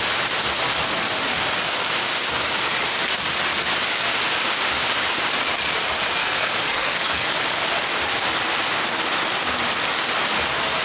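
Heavy wind-driven rain pouring down, a dense, even hiss that holds steady throughout.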